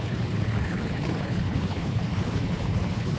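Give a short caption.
Many motorcycle engines running together as a column of bikes passes close by: a loud, steady low rumble.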